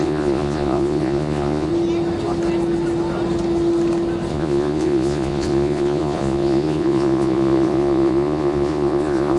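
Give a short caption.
Cabin noise of an Airbus A320-214 rolling and taxiing after landing: the CFM56 engines at idle give a steady rumble with a constant hum.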